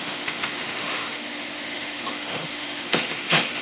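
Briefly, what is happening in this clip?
Battery-powered Thomas TrackMaster toy trains running on plastic track: a steady whir of their small electric motors with wheel rattle.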